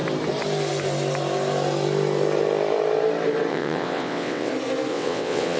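Racing motorcycles going past at speed on a road course. The engine note rises to a peak just past the middle and falls away, and near the end another bike's note climbs as it approaches.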